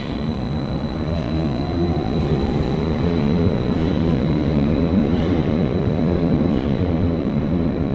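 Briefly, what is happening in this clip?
Stadler metro train pulling out of the station and accelerating away: its motor whine rises in pitch as the running noise builds to a steady, louder rumble, with occasional clicks from the wheels.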